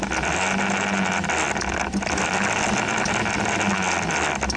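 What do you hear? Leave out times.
Motor scooter engine running under way.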